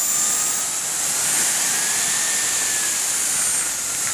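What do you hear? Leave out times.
Engine of a radio-controlled model jet heard close from a camera on board, a very high whine with a hiss, its pitch falling and rising several times as the throttle changes while the model taxis.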